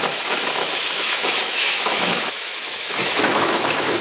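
Rough crackling and rustling noise of masonry work on an old brick wall, with mortar and brick debris crumbling, dipping briefly a little before three seconds in.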